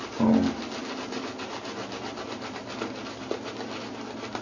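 Merkur 34C double-edge safety razor scraping through lathered stubble on the cheek: faint, rapid rasping strokes. A brief vocal sound comes about half a second in.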